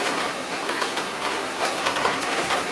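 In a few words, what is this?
rain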